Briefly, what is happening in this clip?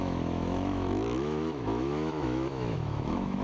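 Racing quad's engine heard close up from a camera mounted on the quad, revving up and falling back over and over as the rider accelerates and backs off around the track.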